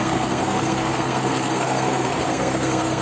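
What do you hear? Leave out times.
Tractor engine running steadily under load while a front-mounted vertical-conveyor wheat reaper works, its cutter bar and conveyor running as it cuts standing wheat.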